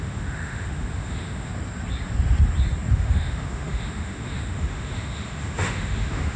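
Evening insect chorus: a steady high buzz with short chirps repeating about twice a second, over a low wind rumble on the microphone. A single sharp click comes near the end.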